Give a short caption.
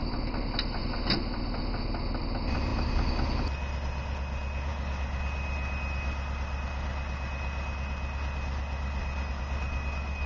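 SNCF BB 67300-class diesel locomotive idling with a steady deep hum.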